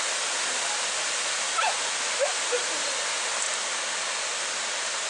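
Waterfall spilling over rock ledges into a river, a steady, even rush of water. A few short pitched sounds stand out above it between about one and a half and two and a half seconds in.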